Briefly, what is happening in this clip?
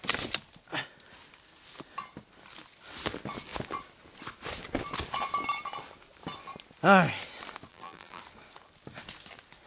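Footsteps and rustling as hikers push through dense ferns and brush under heavy packs, in an irregular run of crunches and swishes.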